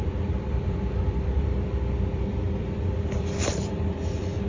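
Steady low background rumble with a faint constant hum, and a brief soft rustle about three and a half seconds in.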